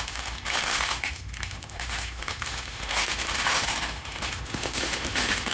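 Crinkling of a small metallised-plastic snack bag being pulled open and handled by hand, with several sharp crackles, the loudest a little past the middle.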